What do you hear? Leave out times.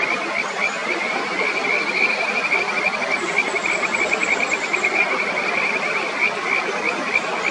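Kajika frogs calling in rising, rapidly pulsed trills, one after another, over the steady rush of a mountain stream.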